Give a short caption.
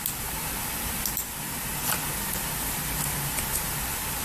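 A few scattered clicks of computer keys.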